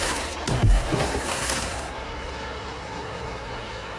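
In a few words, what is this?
crash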